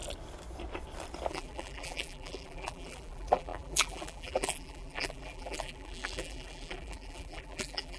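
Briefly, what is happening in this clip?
Close-miked chewing of a crispy deep-fried spring roll with a vegetable and pork filling: a steady run of small crunches, with one louder crunch late on.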